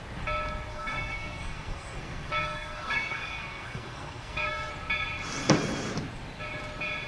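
A bell ringing in a steady rhythm, strikes coming in pairs about every two seconds, each ringing briefly. A low rumble runs underneath, and about five and a half seconds in there is one short, loud burst of noise.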